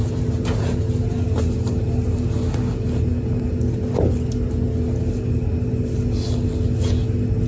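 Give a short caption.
Dog chewing and tugging at a stuffed plush soccer-ball toy: faint scratching and rustling of fabric and stuffing now and then, over a steady electrical hum.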